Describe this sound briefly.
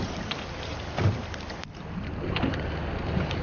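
Steady low rumble of wind on the microphone aboard a small boat, with light rain ticking on the camera.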